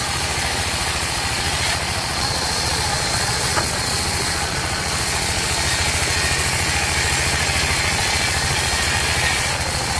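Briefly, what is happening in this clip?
Sawmill's vertical band saw running steadily as its blade cuts lengthwise through a log pushed along on the wooden carriage table.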